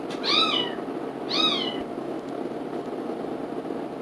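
A domestic cat meowing twice, about a second apart, each meow rising then falling in pitch, followed by quiet room tone.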